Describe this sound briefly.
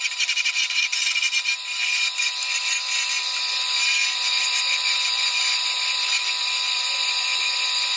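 Ash spindle spinning on a wood lathe while a hand-held turning tool cuts into it: a continuous scraping, hissing cut with a steady tone running underneath, dipping briefly now and then as the tool is eased off and reset.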